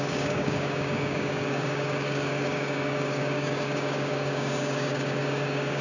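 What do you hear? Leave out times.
Vögele Super 1800-1 tracked asphalt paver's diesel engine running steadily as the paver crawls down the lowbed trailer's ramps.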